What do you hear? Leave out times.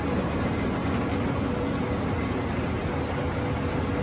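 Corrugated-carton flexo printer slotter die-cutter line with vacuum transfer, running in production: a steady mechanical rumble with a few faint, steady hums.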